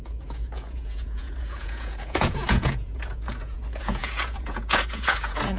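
Knocks and light clatter on a tabletop as a slide paper trimmer is set down, the loudest two close together about two to two and a half seconds in. Paper rustles as a sheet is slid into place on the trimmer.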